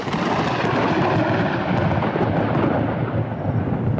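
Loud thunder: one long, continuous roll with a low rumble.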